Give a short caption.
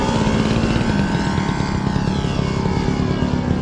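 Saito FG-33R3 three-cylinder four-stroke radial engine driving an 18x8 propeller on a model plane, running steadily at part throttle.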